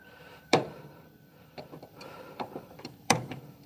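Sharp clicks and knocks from a motorcycle foot-peg tie-down mount's strap and metal hardware being handled and cinched down by hand. Two loud clicks come under a second in and just past three seconds, with softer clicks between.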